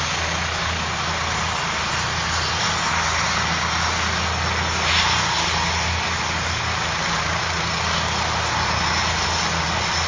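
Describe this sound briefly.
Air ambulance helicopter running steadily on the ground: a low drone with a faint high turbine whine on top.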